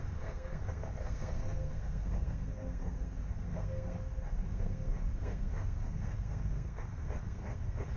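A pastel pencil scratching on paper in many quick, short strokes, faint over a low steady background rumble.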